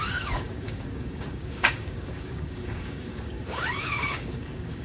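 A cat meowing twice, each call rising then falling in pitch, with a sharp click between the two calls.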